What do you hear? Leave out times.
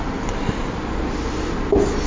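Marker pen writing on a whiteboard: short squeaks and taps of the pen strokes.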